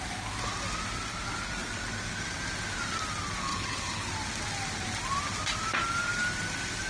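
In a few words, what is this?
siren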